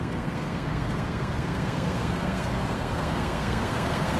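Street ambience: a steady low rumble of traffic.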